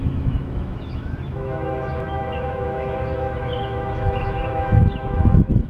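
Locomotive air horn sounding one long blast of about four seconds, a chord of several steady tones, starting a little under one and a half seconds in. Faint bird chirps continue underneath, and gusts of wind buffet the microphone near the end.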